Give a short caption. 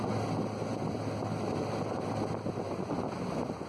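Outboard motor running steadily as it pushes a small aluminium boat along a river, its pitch shifting a few times as the throttle changes. Wind on the microphone and rushing water lie underneath.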